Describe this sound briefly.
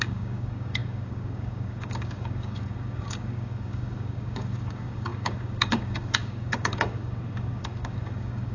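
Scattered small metallic clicks and taps as screws are driven with a hand screwdriver into a server's steel hard-drive cage bracket, at irregular intervals, over a steady low hum.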